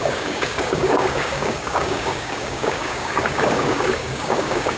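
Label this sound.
stream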